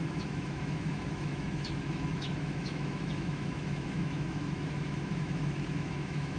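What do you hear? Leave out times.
Steady low mechanical hum, like a motor running.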